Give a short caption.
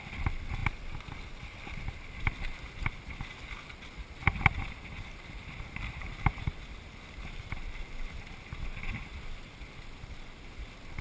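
Mountain bike riding down a dirt singletrack: a steady rumble from the tyres on the trail, with irregular knocks and rattles as the bike goes over bumps, picked up through a camera mounted on the handlebars.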